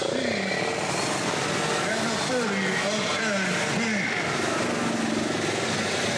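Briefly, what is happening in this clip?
Small single-cylinder engine of a mini quad (youth ATV) running as it rides around an indoor dirt flat track. Indistinct voices are heard over it.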